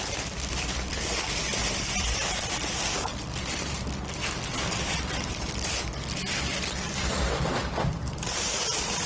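Bubble wrap and a plastic bag crinkling and rustling as a camera body is unwrapped from them: a dense run of small crackles that swells and eases in patches.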